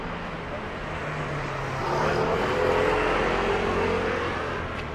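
A motor vehicle passing close by on the street, growing louder about two seconds in and fading away after a couple of seconds, over a steady low street hum.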